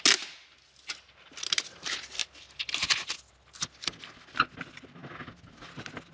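Adhesive tape being pulled off the roll and pressed down over house wrap: a run of short, irregular ripping and rustling sounds.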